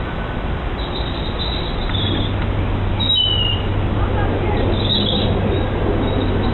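Wild songbirds giving faint, thin, high chirps and short calls, the clearest a brief falling note about three seconds in.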